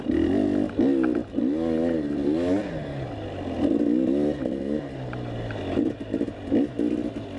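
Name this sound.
dirt bike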